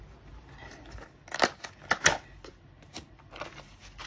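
Stiff clear plastic packaging of a small screwdriver set being handled and opened, giving a few sharp clicks and crackles, most of them bunched together around the middle.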